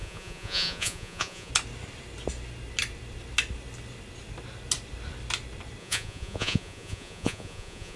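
Homemade slime being squeezed and kneaded by hand, giving small, irregular clicks and pops, about two a second.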